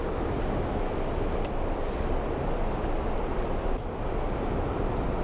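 River water rushing steadily over shallow rapids, a constant loud hiss with a single faint click about a second in.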